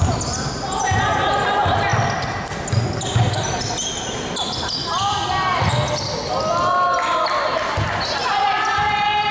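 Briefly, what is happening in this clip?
A basketball dribbled and bouncing on a hardwood court, with players' voices calling and shouting throughout, all echoing in a large sports hall.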